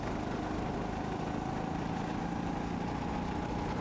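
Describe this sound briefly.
Go-kart engine running under way, its pitch rising and falling as the throttle is worked through the corners, over a steady rush of noise.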